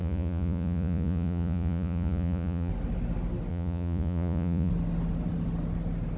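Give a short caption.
City bus engine heard from inside the cabin: a steady low hum and rumble with one constant tone, the bus standing in traffic.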